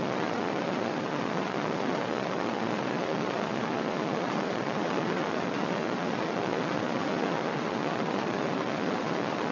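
A steady, even rushing hiss that does not change in level.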